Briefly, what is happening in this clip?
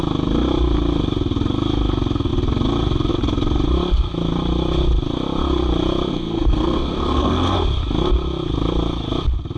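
Enduro dirt bike engine revving up and down under load over a rough trail, with clattering and thumps from the bike.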